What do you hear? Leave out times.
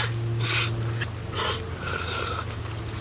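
Ramyun noodles and broth being slurped from spoon and chopsticks: a series of short breathy slurps.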